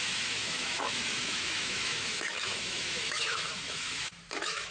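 Diced vegetables sizzling in a hot steel wok while a metal utensil stir-fries them, knocking and scraping against the wok a few times. The sizzle drops away suddenly near the end, leaving a couple of louder knocks.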